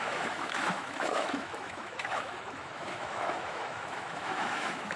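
Shallow river rushing steadily around a wooden gold sluice box, with a couple of brief, louder splashes, the loudest about a second in and another near the end.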